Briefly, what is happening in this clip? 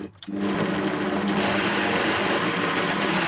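Bosch MUM5 kitchen machine's blender attachment running steadily, blending milk, frozen strawberries and vanilla ice cream into a thick shake.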